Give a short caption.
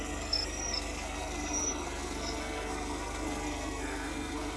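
Tractor engine running steadily as it pulls a potato planter across a field.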